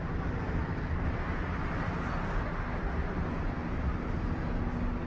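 Inside a moving city bus: steady engine drone with road and rattle noise. A faint low hum joins in about four seconds in.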